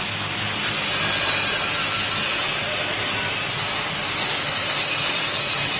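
Low, steady scraping and rubbing of firm homemade soap as a gloved hand works a cut round piece loose from the surrounding block, over a constant hiss.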